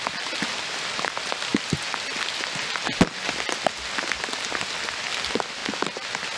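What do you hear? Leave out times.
Steady rain falling on rainforest foliage.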